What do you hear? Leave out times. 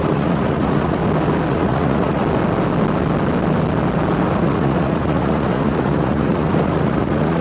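Car engine running at a steady speed while driving, heard from inside the cabin along with tyre and road noise.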